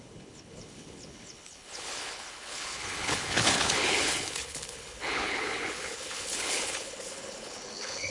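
Hands rustling through grass and scraping soil in a few short bursts, with faint high chirps near the start.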